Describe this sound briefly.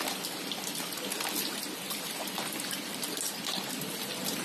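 Steady rain at night, with many close, sharp drop taps pattering on the shrub's leaves. A low rumble swells up a few times under the rain.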